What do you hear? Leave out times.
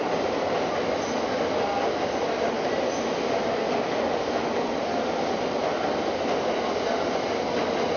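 Tokyo Waterfront Area Rapid Transit 70-000 series electric train pulling out of the station and running past, with the steady noise of its wheels on the rails.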